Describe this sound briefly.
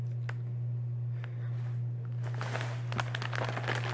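A plastic candy bag crinkling as it is handled, with crunching as candy-coated gummies are bitten and chewed.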